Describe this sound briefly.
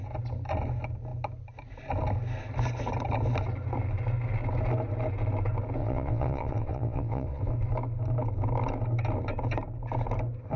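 Low wind rumble on a handlebar-mounted action camera's microphone, with scattered clicks and knocks.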